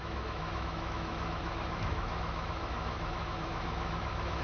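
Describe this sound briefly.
Engine of a Berkut 8x8 all-terrain vehicle running steadily under load.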